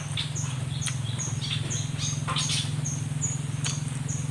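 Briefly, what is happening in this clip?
Mukbang eating sounds: roasted small fish being torn apart by hand and chewed, with short clicks and crackles of charred fish and banana leaf.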